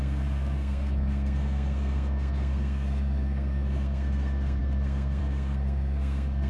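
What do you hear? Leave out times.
Parked emergency vehicle's diesel engine idling: a loud, steady low drone with a faint steady high whine above it.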